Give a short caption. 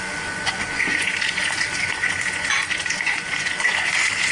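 Sliced onions and chicken pieces sizzling as they fry in oil in a nonstick kadai, stirred with a wooden spatula that scrapes and clicks against the pan.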